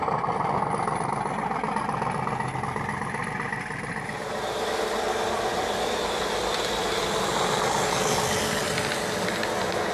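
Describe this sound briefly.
Hornby HM7000 sound decoder playing a class 50 diesel's English Electric V16 engine through the model locomotive's small speaker.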